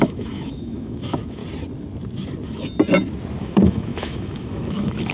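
Food-preparation handling: a few sharp knocks and clicks, the loudest a little under four seconds in, amid light rustling.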